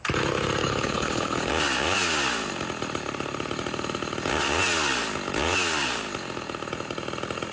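Homelite Super XL two-stroke chainsaw starting on the first pull while hot, then running and revved up and back down three times before it stops abruptly near the end.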